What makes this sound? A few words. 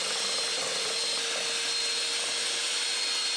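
hand mixer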